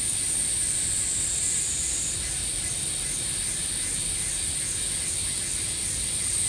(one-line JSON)
{"title": "桃米里, Nantou County, Taiwan - Cicada and Bird sounds", "date": "2016-06-07 13:08:00", "description": "Cicada sounds, Bird sounds, Faced with bamboo\nZoom H2n MS+XY", "latitude": "23.96", "longitude": "120.92", "altitude": "615", "timezone": "Asia/Taipei"}